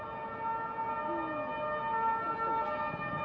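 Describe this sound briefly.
Passenger train hauled by a PKP ET22 electric locomotive running into the station and braking, with a steady squeal made of several high tones held together.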